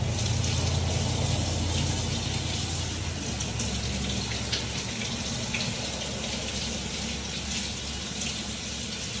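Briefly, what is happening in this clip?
Kitchen tap running into a sink, the water splashing over fish fillets as they are rinsed by hand.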